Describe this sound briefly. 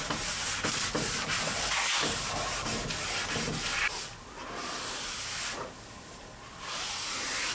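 Cloth rag rubbing gel stain over a wooden chest of drawers, a series of irregular wiping strokes that come quicker and closer together in the later part.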